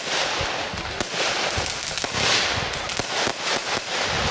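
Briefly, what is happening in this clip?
Weco Voodoo Star compound firework cake firing its shots: a quick, irregular series of sharp bangs and low launch thumps over a steady crackling hiss from the bursting stars.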